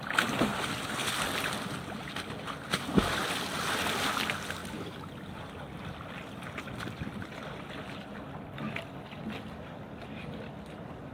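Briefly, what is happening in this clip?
Water splashing and sloshing, with small clicks and knocks of brittle ice plates breaking and bumping, as a person in a drysuit swims and crawls through thin broken ice.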